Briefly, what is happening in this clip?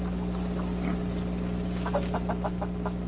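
Chickens clucking in a farmyard.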